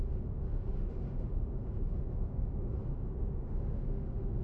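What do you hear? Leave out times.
Running noise heard inside the cabin of a Seibu Laview electric limited express: a steady low rumble of wheels on rail with a constant hum.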